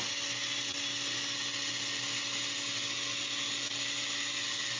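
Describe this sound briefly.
Countertop blender running steadily, blending a jar full of thick banana and strawberry drink.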